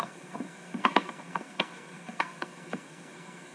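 Plastic one-handed trigger clamp being worked and set against a plywood panel: irregular small clicks and taps, dying away about a second before the end.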